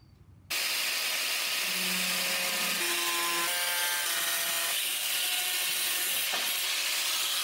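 Angle grinder with a cut-off wheel cutting through a sheet-steel enclosure panel, starting suddenly about half a second in and running steadily, with tones in the motor sound that shift in pitch.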